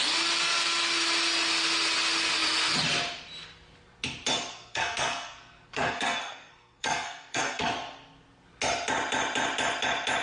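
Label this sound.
drill and hammer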